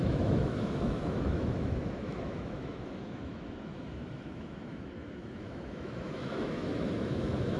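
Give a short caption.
Wind buffeting the microphone.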